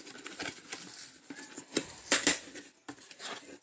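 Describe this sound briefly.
Cardboard shipping box being opened by hand: flaps rubbing, scraping and rustling, with several sharp knocks and clicks of cardboard.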